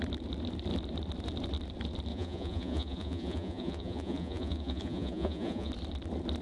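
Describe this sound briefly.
Wind buffeting the microphone as a bicycle rides fast down a dirt forest trail, with the steady crunch and frequent small rattles and knocks of the bike over the rough ground.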